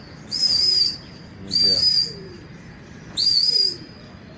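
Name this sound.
whistle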